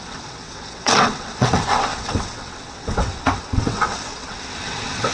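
Kitchen clatter at a galley worktop: a sharp knock about half a second in, then a run of lighter knocks and taps as a knife and food are handled on a plastic chopping board.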